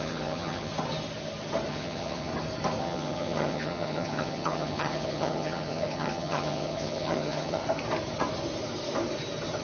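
Electric spot-welding wire mesh roll machine running: a steady hum overlaid with irregular sharp clicks and clacks, one or two a second, from the welding and feed mechanism.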